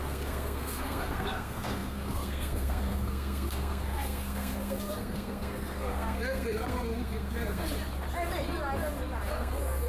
竹北公有零售市場, Zhubei City - Walking in the traditional market
Small market, alley, Walking in the traditional market